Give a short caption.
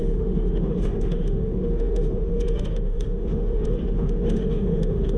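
Steady wind and road noise on a camera riding along on a road bicycle at about 40 km/h, with many small rattles and clicks from the tyres and bike on the road surface.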